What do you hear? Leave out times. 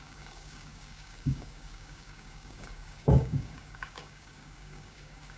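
Gram-flour-battered karpuravalli leaf bajjis deep-frying in hot oil with a steady sizzle.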